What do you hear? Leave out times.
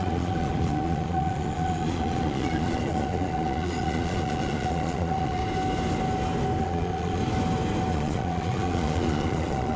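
KRL JR 205 series electric commuter train passing close by: a steady, loud rumble of wheels and running gear on the rails, with a steady high-pitched tone held throughout.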